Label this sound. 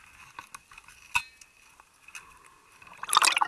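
scuba regulator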